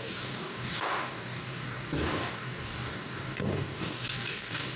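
Three dull knocks of kitchenware, each over a second apart, over a steady hiss.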